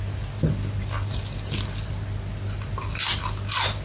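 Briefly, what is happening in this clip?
Close-miked eating of adobo catfish: chewing and crunching with soft clicks and smacks.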